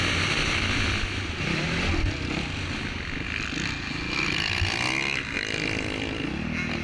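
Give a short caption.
Motocross dirt bike engine being ridden hard, its revs climbing and dropping again and again through the gears, under a steady wash of wind noise. A few sharp knocks stand out along the way.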